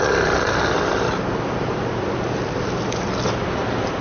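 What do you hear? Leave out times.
A small glass tapped down on the table.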